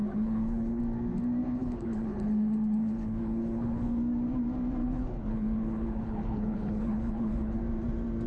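Rally car engine running hard, heard from inside the cockpit. The pitch holds nearly steady at high revs, with brief small dips about one and a half and five seconds in.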